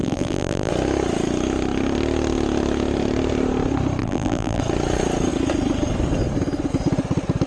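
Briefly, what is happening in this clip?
Coleman CT200U minibike's small single-cylinder four-stroke engine running hard while riding, its pitch rising and falling with the throttle, dipping briefly a few times, along with wind rush and rattles over bumps.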